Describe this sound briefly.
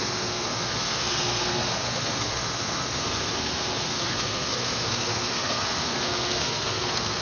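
Water rushing and splashing steadily along a shallow water-play trough.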